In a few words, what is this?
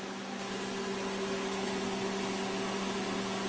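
hum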